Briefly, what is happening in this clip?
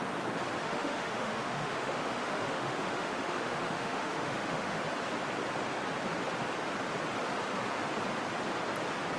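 Small rocky mountain creek running steadily over stones in a shallow riffle, a constant rushing of water.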